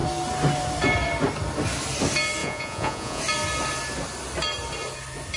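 Narrow-gauge steam locomotive running with steam hissing.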